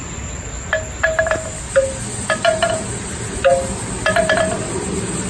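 Wind chimes ringing: about ten light, irregularly spaced strikes, each a short ringing tone.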